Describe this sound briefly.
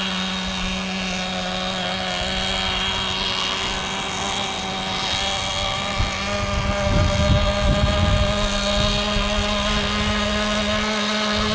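Radio-controlled nitro boat's small glow-fuel engine running at speed across the water.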